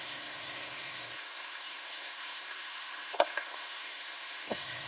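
Low steady background hiss with a faint electrical hum, broken by a single faint click about three and a half seconds in.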